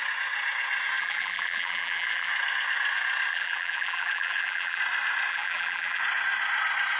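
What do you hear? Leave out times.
O gauge model Fowler diesel shunter running, its steady diesel engine sound coming from the model and growing louder as it draws nearer.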